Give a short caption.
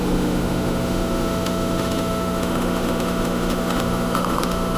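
Electric blade coffee grinder running with a steady motor hum while grinding dark-roasted coffee beans.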